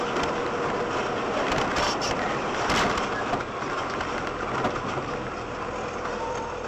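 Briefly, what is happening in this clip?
Loud engine and road noise heard from inside a moving vehicle's cab.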